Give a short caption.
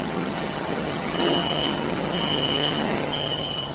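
Línea Mitre CSR electric train at the platform with a steady low hum.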